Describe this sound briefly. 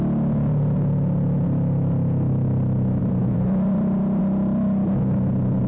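Harley-Davidson V-Rod Night Rod Special's V-twin engine running under way, its note rising and falling a few times with the throttle.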